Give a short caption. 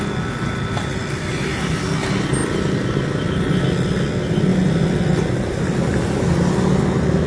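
Road traffic and engines running.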